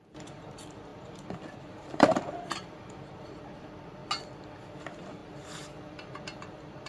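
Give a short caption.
Small tools and packaged items being handled in a cardboard box.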